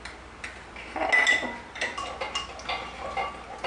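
A spoon clinking and tapping against a glass measuring cup as dry soup mix is stirred into broth, with one sharper, ringing clink about a second in and lighter irregular taps after it.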